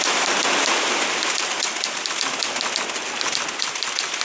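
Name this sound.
typewriter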